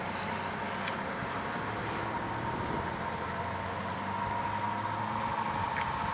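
A 1997 Cadillac DeVille's Northstar V8 idling steadily, heard from outside the car, with a thin steady whine over the low hum. It grows slightly louder in the second half.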